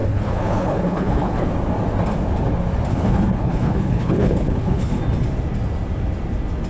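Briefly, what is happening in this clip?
Kobe Municipal Subway train running at speed, heard from inside the passenger car: a steady rumble with a low hum and many scattered clicks and knocks from the running gear.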